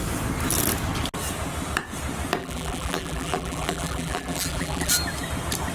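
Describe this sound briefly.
A heavy cleaver chopping dried fish on a wooden chopping board.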